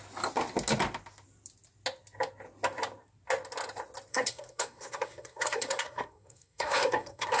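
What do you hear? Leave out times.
Oil filter being hand-turned with a shop towel for grip.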